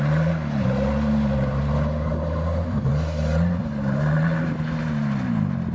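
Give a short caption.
Volvo 740 wagon's engine revving up and down over and over as the car drifts on snow.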